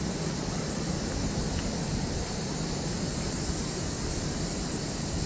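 Outdoor ambience: wind buffeting the microphone in an uneven low rumble over a steady, even high-pitched hiss.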